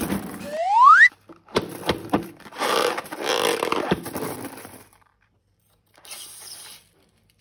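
Slime and a rubber balloon being squeezed and handled: wet squishing and crackling, with a short, loud squeal rising in pitch about a second in, then a few sharp clicks and more squishing that fades out around five seconds in.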